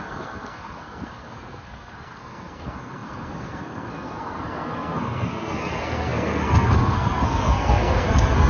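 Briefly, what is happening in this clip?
A car passing on the road right beside the sidewalk.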